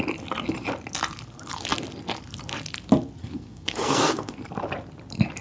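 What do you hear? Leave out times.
Close-miked chewing and biting of a whole pizza rolled up in one piece, with its cream cheese crust: a continuous run of small mouth clicks, smacks and crunches as bites are taken and chewed.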